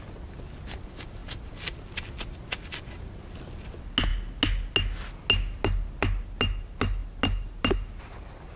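A stake being hammered into the ground with a short-handled striking tool: a few light taps, then about ten sharp strikes, roughly two to three a second, each with a short ring.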